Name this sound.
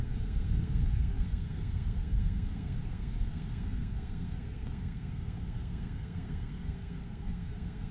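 ambient rumble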